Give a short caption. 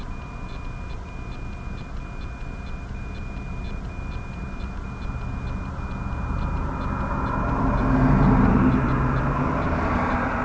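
Steady low rumble of highway traffic.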